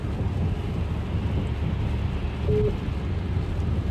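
Steady low rumble inside a car's cabin: engine and road noise of the car she is riding in, with a brief single tone about three quarters of the way through.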